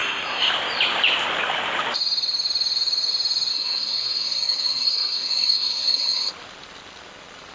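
For about the first two seconds, rustling in dry leaf litter with a few short downward-sweeping chirps, the loudest about a second in. An abrupt switch follows to an insect's steady, high-pitched, finely pulsing night trill, which cuts off sharply after about four seconds and leaves a quiet forest background.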